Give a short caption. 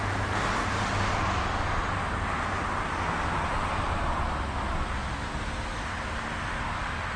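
Airbus A330 airliner's twin Rolls-Royce Trent 700 jet engines running at taxi power as the aircraft rolls and turns toward the runway.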